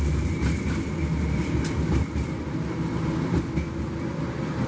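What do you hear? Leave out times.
71-134K (LM-99K) tram running between stops, heard from inside: a steady rumble of wheels on the rails with a faint, even whine over it.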